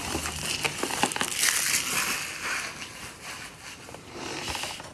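Cardboard game box and paper rulebook being handled: faint rustling and scraping of card and paper, with small clicks and a sharper tap near the end.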